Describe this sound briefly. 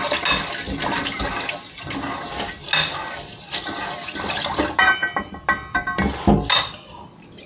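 Two metal forks mixing and tossing seasoned pancit canton noodles in a bowl: scattered clicks and scrapes of fork on bowl.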